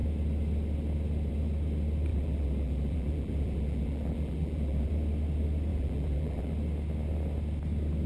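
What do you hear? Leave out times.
Steady drone of a high-wing light aircraft's piston engine and propeller in cruise flight.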